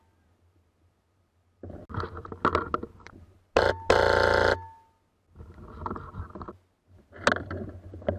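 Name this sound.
airsoft gun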